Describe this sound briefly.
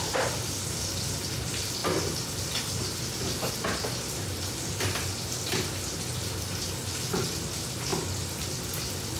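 Food sizzling steadily in a hot frying pan, with scattered light clinks and knocks of kitchen utensils.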